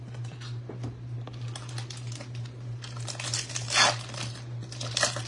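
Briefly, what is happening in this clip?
Trading cards being handled with light clicks.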